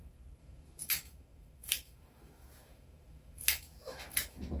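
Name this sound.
scissors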